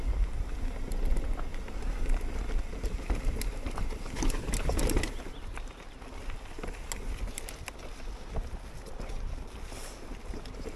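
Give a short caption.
Mountain bike rolling down a rocky trail: wind rumbling on the camera microphone, tyres running over stones, and scattered clicks and rattles from the bike over the bumps.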